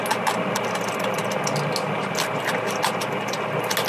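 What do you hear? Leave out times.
Close-up crunching and chewing of tanghulu, the hard sugar shell on glazed fruit cracking between the teeth in sharp scattered crunches.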